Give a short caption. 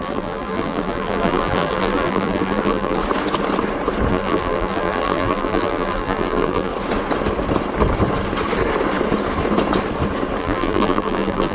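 Electric mountain bike rattling down a rough, rocky track: the tyres grind over stones and the frame, chain and components clatter continuously, with constant small knocks.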